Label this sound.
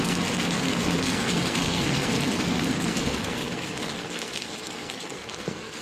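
frying pan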